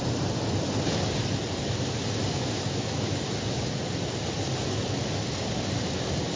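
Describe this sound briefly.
Loud, steady rushing of water pouring over a lake's overflow weir and streaming across stone.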